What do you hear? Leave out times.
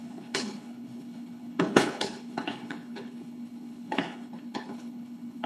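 Broad beans and onion sautéing in hot oil in a stainless steel pot, sizzling faintly.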